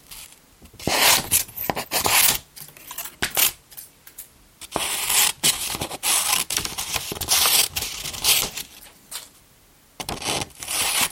Sound effects > Objects / House appliances
Paper Scissors
Cutting a piece of paper with scissors and dropping the pieces on a laminate floor. Recorded via Zoom H2n, mid/side mode, in a small room.